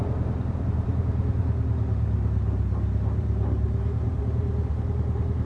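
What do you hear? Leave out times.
1936 Ford truck's flathead V8 running steadily just after starting.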